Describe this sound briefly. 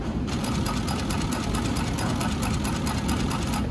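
New-Tech GC-9920D double-needle post bed industrial sewing machine stitching through a cap, with rapid even needle clicking over a steady low hum. The stitching comes in two short runs.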